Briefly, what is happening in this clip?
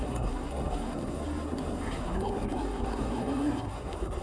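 Car engine and road noise heard from inside the cabin while driving.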